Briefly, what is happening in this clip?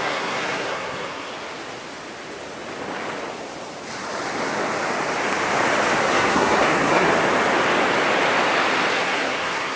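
Sea surf breaking on a sandy beach.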